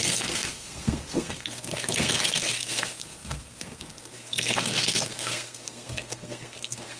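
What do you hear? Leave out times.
Wet foam sponges being squeezed and rinsed by hand in a basin of soapy water.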